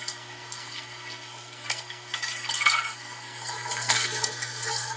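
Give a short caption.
Vibratory bowl feeder buzzing with a steady low hum while wooden Scrabble tiles rattle and click against each other and the bowl as they shuffle along its spiral track.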